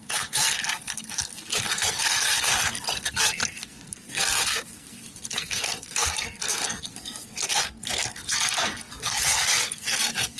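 Plastic crinkling and rustling in irregular bursts as gloved hands work seasoning into raw cube steak on a plastic bag liner.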